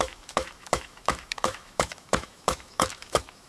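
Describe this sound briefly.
A pencil scratching faintly on a wooden blank.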